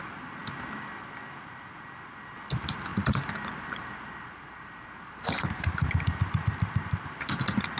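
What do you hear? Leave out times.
Typing on a computer keyboard.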